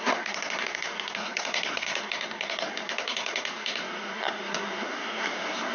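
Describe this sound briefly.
Rapid mechanical clicking and rattling in two long runs.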